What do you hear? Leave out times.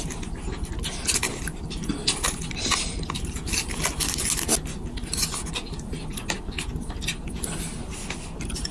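People eating with chopsticks: chewing, with many small scattered clicks and taps of chopsticks against bowls, over a steady low hum.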